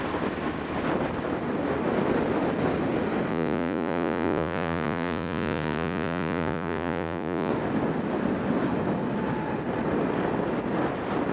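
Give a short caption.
Racing kart engine running at speed, mostly buried under heavy wind buffeting on the onboard camera's microphone, as a steady dense rush of noise.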